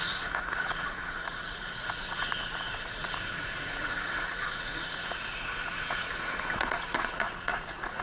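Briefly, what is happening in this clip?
Electric go-kart driven hard on an indoor track: a steady high-pitched electric-motor whine with shifting higher tones from the drivetrain and tyres.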